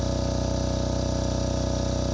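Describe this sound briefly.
Yanmar L48AE single-cylinder air-cooled diesel engine running a generator at a steady speed.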